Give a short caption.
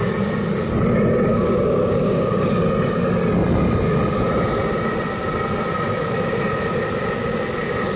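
1949 Bolinder-Munktell BM20 tractor engine running steadily at idle, heard close to the engine bay.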